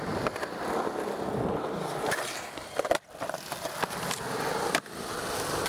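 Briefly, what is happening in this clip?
Skateboard wheels rolling on a concrete skatepark surface, with sharp clacks now and then as the board is popped into tricks and lands.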